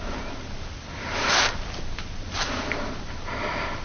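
Two short breathy hisses of a person exhaling or sniffing over quiet room tone, the first lasting about half a second about one and a half seconds in, the second shorter a second later.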